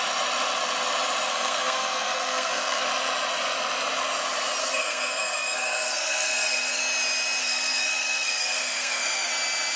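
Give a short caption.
Steady whine of the small electric motors and hydraulic pump of a radio-controlled Liebherr R 956 excavator working its saw head.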